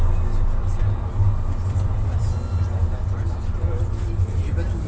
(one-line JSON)
{"title": "Agn s at work Grand Sablon RadioFreeRobots", "latitude": "45.20", "longitude": "5.75", "altitude": "218", "timezone": "GMT+1"}